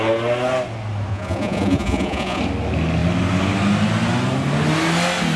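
Sports car engines accelerating past one after another, the pitch rising at the start and again through the middle; the second run-up is a Ferrari GTS's mid-mounted V8 pulling away.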